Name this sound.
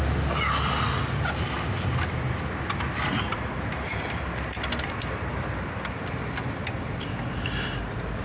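car engine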